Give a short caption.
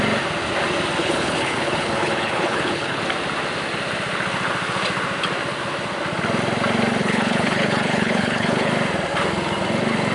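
Engine and road noise heard from a moving vehicle in traffic.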